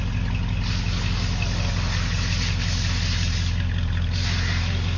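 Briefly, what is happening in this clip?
A vehicle engine running with a steady low rumble.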